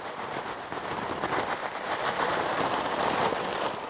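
Flaked corn being poured slowly into a stock pot of hot mash: a dense, even patter of flakes that swells a little in the middle.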